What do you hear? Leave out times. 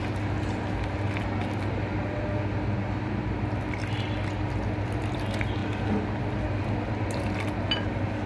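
Green silicone spatula stirring a thick, wet flour batter in a glass bowl, giving soft wet stirring sounds with a few sharp ticks. A steady hum runs underneath.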